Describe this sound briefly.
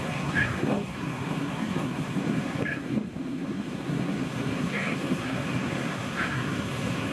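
Small tractor's diesel engine running steadily while it drags a leveling log through wet paddy mud on iron cage wheels.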